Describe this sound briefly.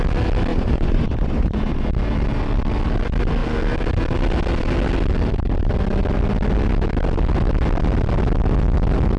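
Motorcycle engine running on the move, its pitch rising and falling through throttle and gear changes, under a heavy rush of wind on the microphone.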